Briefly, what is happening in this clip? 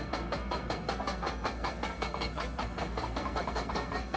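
Heavy construction machinery at work.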